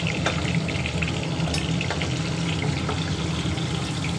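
Catla fish heads sizzling in hot oil in a kadai, a steady frying hiss, with a few light clicks of a metal spatula as the pieces are lifted out.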